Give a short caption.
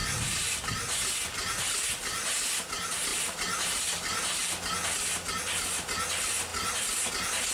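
Upright steam engine being run on low boiler pressure.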